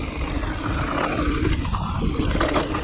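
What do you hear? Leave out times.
Wind rushing over the microphone with the rumble and rattle of a mountain bike riding over a rough trail, with scattered knocks throughout.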